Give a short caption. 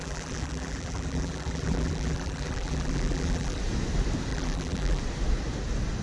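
Wind buffeting the microphone over surf breaking on a gravel beach: a steady rushing noise with an uneven low rumble from the gusts.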